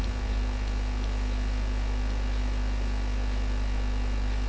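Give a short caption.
Steady electrical mains hum in the recording.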